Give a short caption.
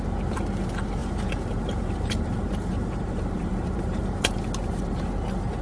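Chewing mouth sounds, with a few clicks and scrapes of a plastic fork against a foam takeout container, over a steady low hum.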